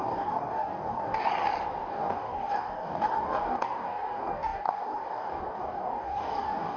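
Ice hockey skates scraping the ice and several sharp clicks of sticks and puck during play around the net, over a steady background hum. The loudest scrape comes about a second in, and the clicks follow over the next few seconds.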